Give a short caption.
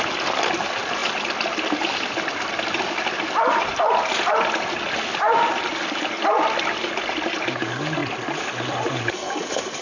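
Hunting dog barking while it holds a wild boar at bay.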